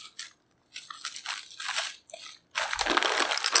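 Plastic bags and paper packaging rustling and crinkling as parts are handled and lifted out of a cardboard box: short scattered rustles at first, then a denser, louder rustle near the end.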